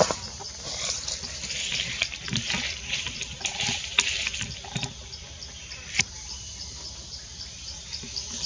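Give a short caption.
Forest ambience.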